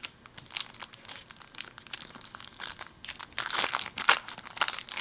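Foil wrapper of a football trading card pack crinkling as it is handled and torn open, with dense crackles that grow louder in the second half.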